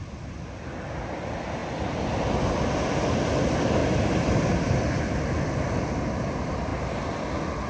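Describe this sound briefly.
Big ocean waves breaking on the beach.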